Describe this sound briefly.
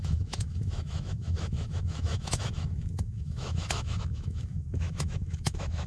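Wooden log rounds being handled and set into a sand floor: a run of sharp wooden knocks, taps and scrapes, over a steady low rumble.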